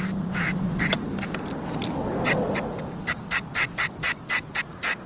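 Aerosol spray paint can being shaken, its mixing ball rattling in a quick, even rhythm of about four clacks a second, with a short break about two seconds in.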